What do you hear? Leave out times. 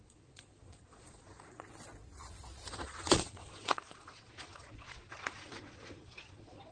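Leafy branches rustling faintly, with scattered sharp snaps and clicks as small fruits are picked by hand from a bush.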